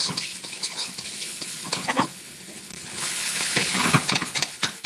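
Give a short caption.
Food frying in hot oil in a wok, with a steady sizzle.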